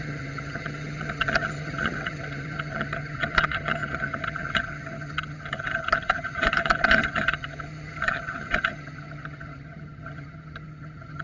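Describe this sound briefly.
A fire engine runs steadily, giving a constant low hum.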